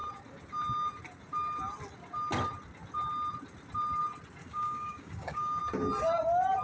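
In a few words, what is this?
reversing alarm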